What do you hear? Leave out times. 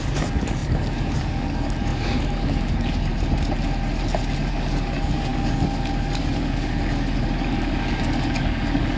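Massey Ferguson 7495 tractor's six-cylinder diesel engine running steadily at low revs as the tractor drives slowly.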